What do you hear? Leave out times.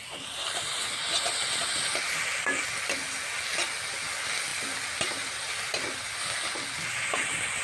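Spice paste frying in oil in a large metal karahi, a steady sizzle, while a metal spatula scrapes and clicks against the pan in irregular strokes as it is stirred.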